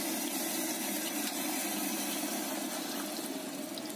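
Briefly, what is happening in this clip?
Martabak telur frying in oil on a wide flat iron pan: a steady sizzle over a low rumble.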